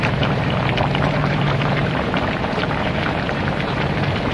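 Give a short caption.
Thick coconut-milk stew of squash and mung beans simmering in a wok, with a steady patter of small bubbles popping at the surface.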